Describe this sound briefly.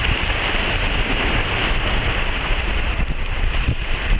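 Steady wind buffeting the microphone, with sea water washing and slapping against rocks underneath.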